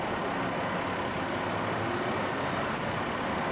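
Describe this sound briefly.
Crane engine running steadily, under a dense rushing noise, while stone pieces are lifted into a truck.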